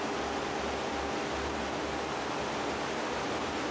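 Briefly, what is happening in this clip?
Paint booth ventilation running as a steady rushing noise with a faint hum.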